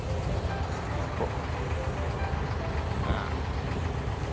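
Diesel engine of a wooden abra water taxi idling at the dock with a steady low rumble.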